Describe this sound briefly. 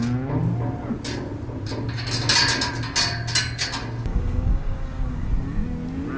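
Beef cows of a Simmental herd mooing.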